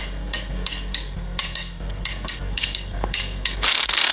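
Hand ratchet clicking steadily, about three or four clicks a second, as it turns out a 14 mm cylinder head bolt. Near the end a cordless impact wrench cuts in with a loud, rapid hammering.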